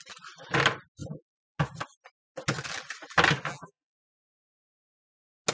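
Tarot deck being shuffled and handled in several short rustling bursts over about four seconds, then a single sharp click near the end.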